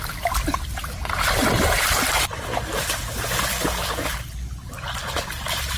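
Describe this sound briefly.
Feet wading through shallow muddy water, sloshing and splashing.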